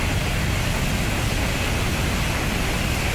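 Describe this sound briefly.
N700-series Shinkansen passing through the station at high speed without stopping.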